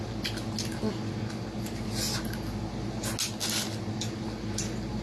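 Eating small sea snails: sharp sucking pops and clicks as the meat is slurped straight from the shells and the shells are handled, with no toothpick used. A steady low hum runs underneath.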